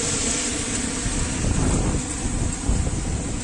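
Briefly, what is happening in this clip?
5XZC-5DH grain cleaning machine running steadily: its motors hum while the vibrating screen deck shakes and green mung beans rattle out of the outlets into the collecting bins.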